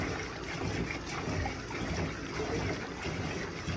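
Water trickling and splashing in a bathtub while a puppy is washed, a steady wash of water noise with small splashes.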